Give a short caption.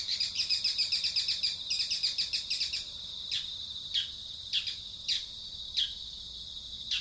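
A steady high insect drone.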